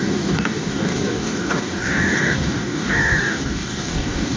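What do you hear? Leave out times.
Rings of sel roti (rice-flour batter) frying in hot oil in an iron wok with a steady sizzle.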